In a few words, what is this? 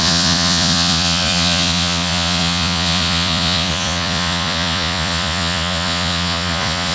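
tractor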